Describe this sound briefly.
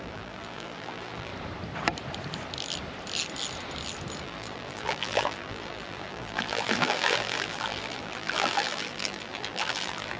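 River water running, with irregular splashes and sloshing that come and go in short bursts.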